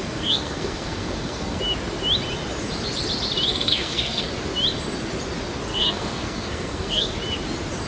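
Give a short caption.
Small songbirds.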